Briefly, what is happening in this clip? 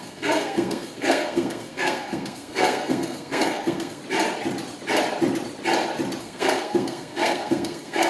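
1929 Robey horizontal oil engine running steadily, giving an even, regular beat of sharp mechanical knocks as it turns its large flywheel.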